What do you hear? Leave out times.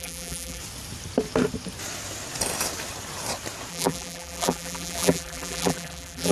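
Frying in a cast-iron skillet sizzles briefly.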